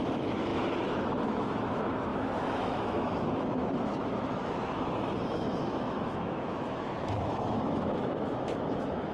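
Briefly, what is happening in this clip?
Road traffic going by, a steady rush of car engines and tyre noise that swells as several vehicles pass.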